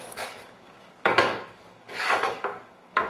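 Pieces of wood sliding and rubbing against wood: three short scrapes, the first and last starting sharply, each fading within about half a second.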